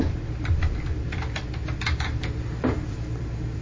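Typing on a computer keyboard: a quick run of key clicks, with one louder click a little before three seconds in.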